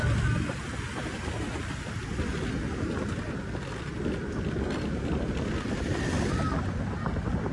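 Wind buffeting the microphone over the steady low rumble of a moving vehicle, as the camera travels along the road.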